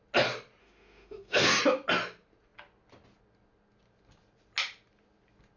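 A man coughing four times: two coughs close together about two seconds in are the loudest, and the last is a short one near the end.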